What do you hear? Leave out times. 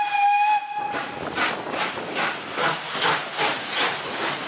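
Steam locomotive working hard under steam.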